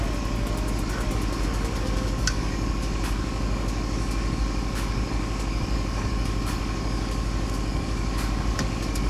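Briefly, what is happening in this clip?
Steady mechanical hum made of several constant tones that never change in pitch, broken by a few light clicks or knocks.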